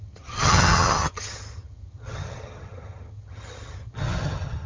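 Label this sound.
breathing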